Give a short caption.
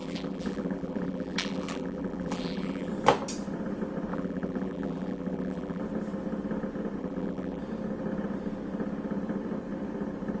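Steady motor hum with a few even pitched tones, like a running fan.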